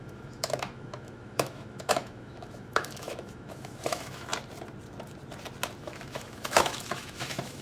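Plastic shrink-wrap on a small cardboard box crinkling and tearing as it is cut and peeled off by hand, in irregular sharp crackles, the loudest about six seconds in.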